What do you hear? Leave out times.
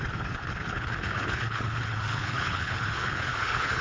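Freefall airstream rushing over the camera's microphone, a loud, steady wind noise that never lets up.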